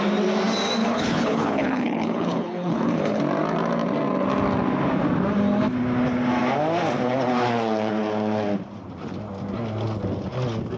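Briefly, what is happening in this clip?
Rally car engine at full throttle, its pitch rising and falling again and again as it revs through the gears.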